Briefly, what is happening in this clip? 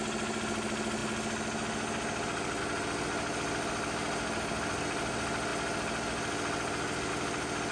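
Bench-run engine with a helical variable camshaft idling steadily at about 900 rpm.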